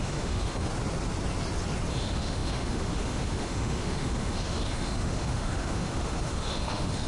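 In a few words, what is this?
rain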